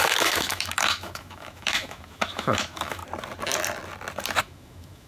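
Plastic packaging crinkling and tearing in quick crackles and clicks as a toy part is unwrapped, stopping a little before the end.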